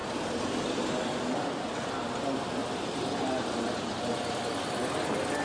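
Steady city street traffic noise, with a double-decker bus driving past near the end.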